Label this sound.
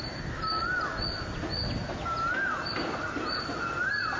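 bird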